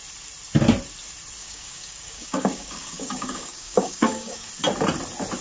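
Chopped onions frying in olive oil in a nonstick frying pan, with a steady faint sizzle. A wooden spoon knocks and scrapes against the pan in irregular strokes from about two and a half seconds in as the onions are stirred. There is one louder single knock about half a second in.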